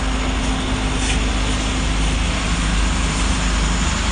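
Steady low rumble of city traffic noise with a faint steady hum.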